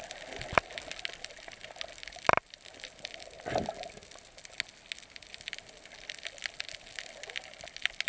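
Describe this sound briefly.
Underwater sound picked up by a camera in its waterproof housing: a steady muffled hiss with scattered sharp clicks.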